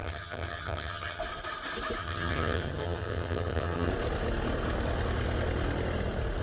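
Super Decathlon's four-cylinder piston engine and propeller running steadily. About two and a half seconds in, the sound grows louder and deeper.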